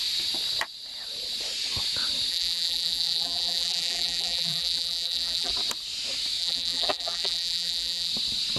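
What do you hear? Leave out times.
Rainforest insects droning steadily in one high, even band, with a few sharp clicks and snaps scattered through.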